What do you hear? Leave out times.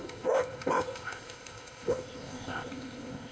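Young Koolie barking at sheep while herding.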